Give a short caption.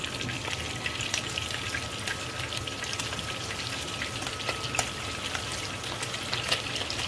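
Whole sardines shallow-frying in oil in a non-stick frying pan: steady sizzling, peppered with small crackles and pops of spitting oil. The oil is still sizzling, which by the cook's own rule means the fish are not yet done.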